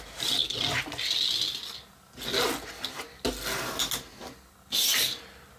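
Miniature plastic pull-back toy car being dragged back and forth on a tabletop, its small spring-wound pull-back motor rasping in a few bursts, with light clicks in between.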